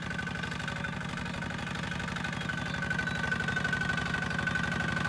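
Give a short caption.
Two-wheel walking tractor's engine running steadily under load as it pulls its cage wheels through a paddy field.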